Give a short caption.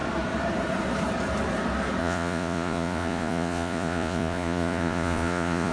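Steady blowing rumble of a wood pellet grill running at full heat, about 500–550°F.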